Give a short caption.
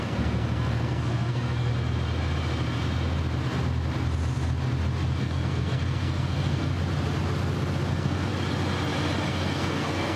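Metrolink bilevel passenger cars rolling slowly past on the rails, under the steady low drone of the diesel locomotive pushing at the rear of the train.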